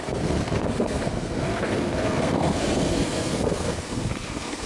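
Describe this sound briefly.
Wind rushing over the camera microphone during a fast downhill run, with the scrape and chatter of edges carving across hard, tracked-up snow in irregular bursts.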